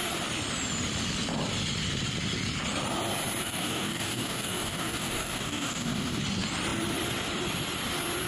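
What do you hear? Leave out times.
Angle grinder running with an abrasive polishing wheel while steel hair-clipper parts are held against it, a steady motor whine that wavers and dips in pitch several times under the load of the work.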